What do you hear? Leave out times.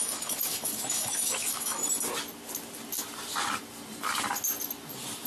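Two American Staffordshire terrier–type dogs play-fighting, giving a few brief growls and snarls with quieter stretches between. It is rough morning play, not a real fight.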